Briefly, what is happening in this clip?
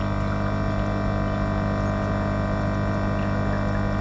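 Aquarium filter pump running with a steady electrical hum and water moving.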